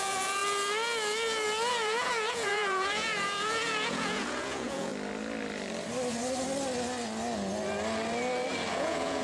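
Engines of off-road racing buggies revving up and down through the corners of a dirt track, the pitch wavering quickly with each throttle lift. About four seconds in, a deeper engine note takes over.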